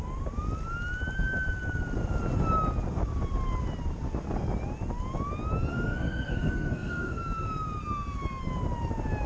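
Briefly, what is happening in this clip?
A siren wailing.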